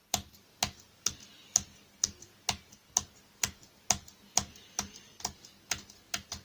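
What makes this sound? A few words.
clicks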